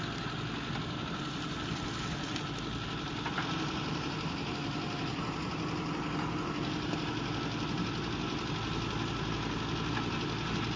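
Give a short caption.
JCB 3DX backhoe loader's diesel engine running steadily while the backhoe arm digs, with two brief sharp knocks.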